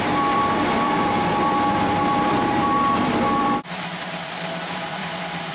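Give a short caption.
Oak sawmill machinery running: a loud, steady mechanical din with a held high whine.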